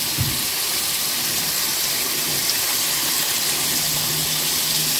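Ground-beef patties frying in hot oil in a pan, giving a steady, even sizzle.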